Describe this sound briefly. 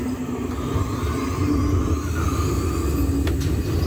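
Test Track ride vehicle rolling along its track: a steady loud low rumble with high whining tones above it and a few sharp clicks and knocks.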